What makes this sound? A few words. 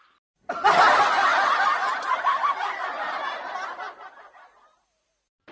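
laughter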